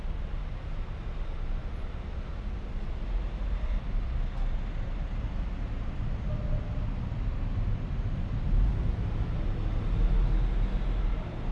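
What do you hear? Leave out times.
City street traffic.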